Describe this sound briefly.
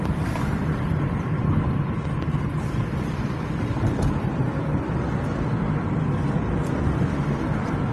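Steady road and engine rumble heard from inside a moving car.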